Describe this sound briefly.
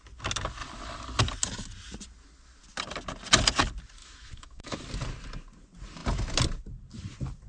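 Repeated sharp clicks of dashboard and console switches and buttons being pressed in an Audi A4 B6's cabin, with a low steady hum underneath.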